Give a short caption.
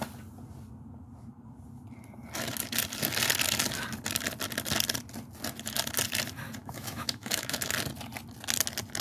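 Plastic Reese's Pieces candy wrappers being torn open and crinkled by hand as the candies are shaken out.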